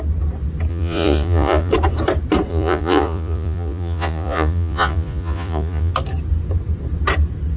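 Irregular light clicks and ticks of fingers and parts on a Singer sewing machine as its bobbin area and threads are set up for sewing, with a short rustle about a second in. A low steady hum runs underneath.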